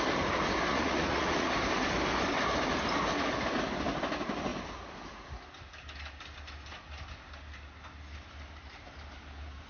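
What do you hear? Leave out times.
Class 150 Sprinter diesel multiple unit approaching and passing.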